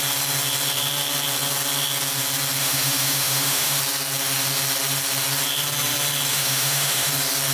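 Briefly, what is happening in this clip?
Multirotor drone's electric motors and propellers running steadily in a hover: an even, many-toned hum over a constant hiss.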